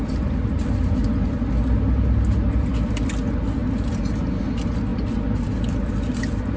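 Steady low rumble of a car heard from inside its cabin, with faint chewing and small clicks of food being handled.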